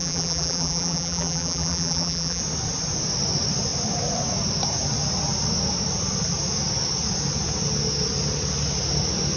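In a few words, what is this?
insects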